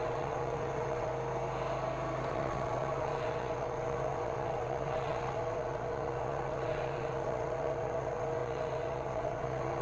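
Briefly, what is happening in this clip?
High-pressure drain jetter running steadily: a constant engine-and-pump drone with a held higher tone, as its hose clears a blocked sewer drain.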